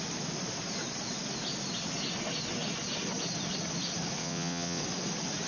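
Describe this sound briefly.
Steady high-pitched insect drone.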